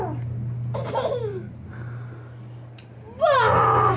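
A baby babbling and laughing in short squeals, the loudest near the end, over a steady low hum.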